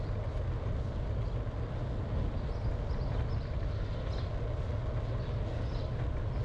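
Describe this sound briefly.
Steady rumble of wind and road noise from a moving bicycle, picked up on the bike-mounted camera's microphone.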